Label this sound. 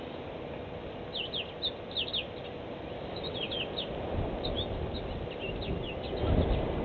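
birds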